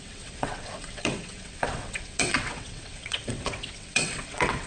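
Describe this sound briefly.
Wooden spoon stirring chopped fresh tomatoes in a stainless steel saucepan: irregular knocks and scrapes of the spoon against the pot.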